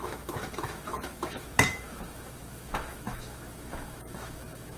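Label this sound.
whisk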